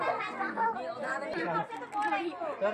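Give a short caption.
A crowd of children chattering all at once, many voices overlapping without a break.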